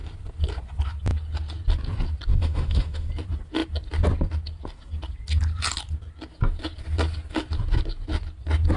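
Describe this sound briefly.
Close-miked crunching and chewing of raw cucumber, with many sharp, irregular crunches of biting and chewing over a steady low hum.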